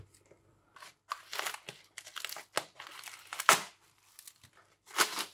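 Parcel packaging being torn open and unwrapped by hand: irregular crinkling and tearing with a few sharper crackles.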